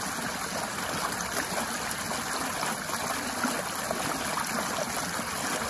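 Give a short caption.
Small shallow stream running steadily, its water splashing down a low step into a shallow pool.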